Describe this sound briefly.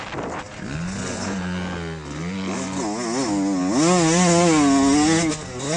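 Motocross dirt bike engine being ridden hard, its pitch rising and falling over and over with throttle and gear changes, with wind noise over the onboard camera.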